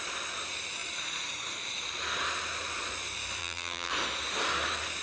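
Gas torch flame hissing steadily while it heats a brass heater core for soldering, with a few brief louder swells.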